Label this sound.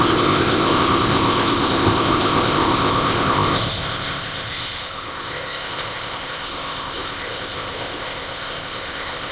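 sawmill saw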